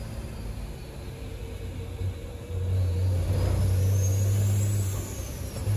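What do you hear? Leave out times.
Iveco S-Way race truck's diesel engine heard from inside the cab on a fast lap, a loud low drone that briefly dips a few times. A high whistle rises and falls several times over it.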